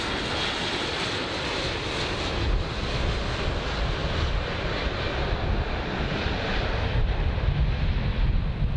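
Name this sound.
turboprop aircraft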